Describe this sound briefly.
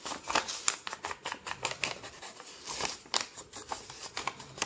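Foam ink-blending tool scrubbed and dabbed rapidly over the edges of paper sheets, with paper rustling as the sheets are lifted and moved. There are a couple of brief pauses in the strokes.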